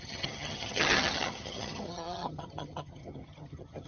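Chickens in a wire-mesh coop, with a brief cluck-like call around two seconds in. Wind rumbles on the microphone throughout, and a short burst of rustling comes about a second in.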